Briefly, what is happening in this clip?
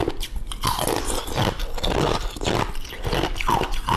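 Thin ice being bitten and chewed.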